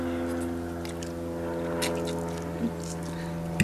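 People slurping and chewing noodles, with a few faint clicks, over a steady hum.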